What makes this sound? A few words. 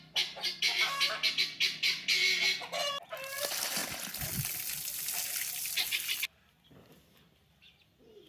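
chicken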